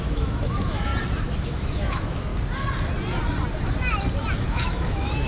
板橋石雕公園, Banqiao Dist., New Taipei City - Children Playground
in the park, Children Playground, Bird calls